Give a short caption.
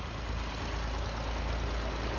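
Column of vintage tractors driving past one after another, their engines running with a low, pulsing beat that swells as each nearer tractor goes by.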